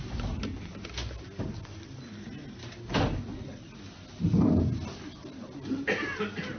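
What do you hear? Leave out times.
A few dull thumps and knocks as people move about and settle at a conference desk with microphones.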